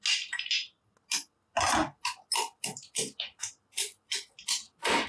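Garlic being pounded with a pestle in a metal mortar: a steady run of sharp knocks, about three a second, a few of them heavier thuds.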